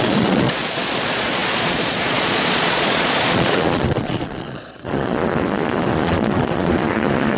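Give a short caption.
Heavy wind rushing and buffeting over a skydiver's helmet-camera microphone during the fall after cutting away a malfunctioning main parachute canopy.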